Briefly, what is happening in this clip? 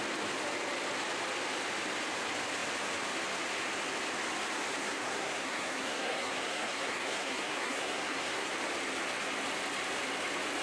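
O-gauge three-rail model trains running on the layout: a steady rolling noise of metal wheels on the track with the locomotives' motors.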